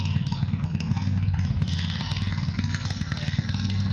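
Lifan MP230 8 hp single-cylinder four-stroke gasoline marine engine running steadily with no load on its bare output shaft, a loud, even engine drone.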